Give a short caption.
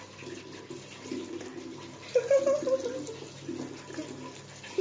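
Water running from a tap onto hands being rubbed with soap and into a basin of pebbles, a steady splashing hiss.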